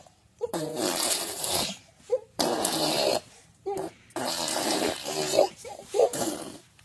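A baby blowing raspberries: lips buzzing in a string of fart-like bursts about a second long each, with short vocal squeals between them.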